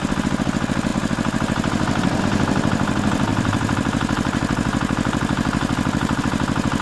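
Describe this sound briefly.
Tractor engine idling steadily.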